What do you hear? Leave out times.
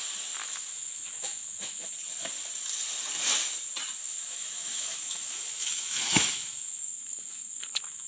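Steady high-pitched drone of insects, with a few scattered knocks and rustles.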